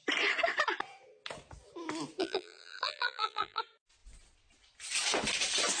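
A person laughing in quick repeated bursts, with about a second of loud rough noise near the end.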